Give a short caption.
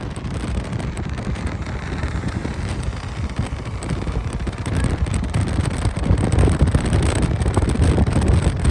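Wind buffeting the microphone.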